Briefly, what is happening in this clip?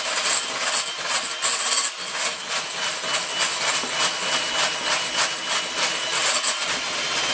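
Electric hand mixer running steadily, its beaters churning butter that has separated from its buttermilk in a glass bowl, with a fast rattling clatter over the motor's whine.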